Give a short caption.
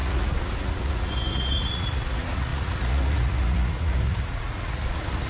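Road traffic noise while driving in city streets: a steady low rumble of engines and tyres.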